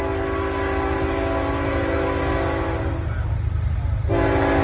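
Diesel locomotive air horn on a CSX intermodal train, sounding a long chord for about three seconds, stopping for about a second, then starting another long blast near the end, over a steady low rumble.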